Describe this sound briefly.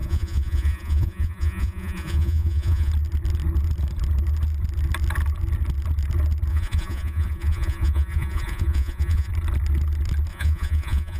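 Mountain bike rolling downhill on a leaf-covered dirt singletrack, heard through a handlebar-mounted action camera: a steady low rumble with the bike clattering over bumps.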